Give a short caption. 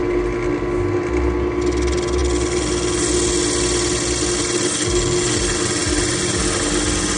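Wood lathe running with a steady hum while a turning gouge cuts into a spalted beech bowl. The cutting comes in three long stretches of loud hissing shaving noise, with two quieter spells in between where only the lathe runs.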